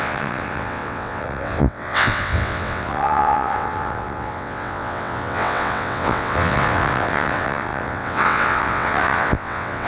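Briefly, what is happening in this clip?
Game noise in a large hall: shouting voices from players and onlookers, with several sharp knocks.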